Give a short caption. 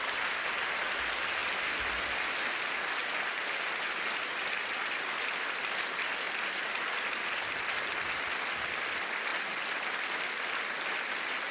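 Seated audience applauding: the clapping breaks out suddenly and keeps up at a steady level.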